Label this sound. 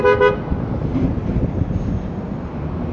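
horn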